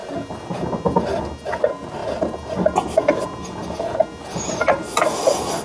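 Irregular small metallic clicks and scrapes as the T-handle of a clutch spring compressor tool is turned on its threaded shaft over an Arctic Cat–style snowmobile secondary clutch. There is a brief scraping rush about five seconds in.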